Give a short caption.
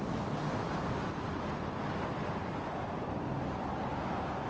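Steady road traffic noise with cars passing, and indistinct voices of people talking underneath.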